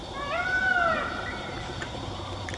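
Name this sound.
animal call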